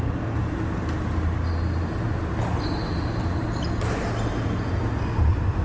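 Steady low rumble of a sports hall, with a few short high squeaks of court shoes on the wooden floor and a couple of sharp taps.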